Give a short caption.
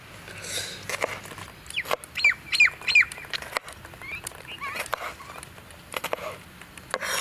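A cleaver-style knife chopping tomatoes on a bamboo cutting board.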